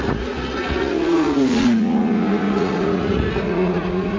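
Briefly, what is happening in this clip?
TT race motorcycle engine, loud and high-revving.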